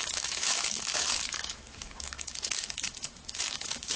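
Clear plastic wrapper of a trading-card pack crinkling as it is handled, busiest in the first couple of seconds, then a few shorter crackles.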